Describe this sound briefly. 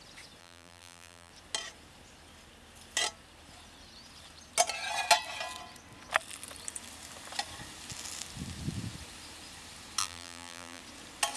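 Paratha frying in ghee in an iron pan, sizzling, while a metal spatula scrapes and taps against the pan as it presses and turns the bread.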